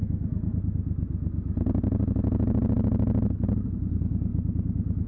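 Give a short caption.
Triumph Scrambler 1200 XC's 1200 cc parallel-twin engine running at low road speed.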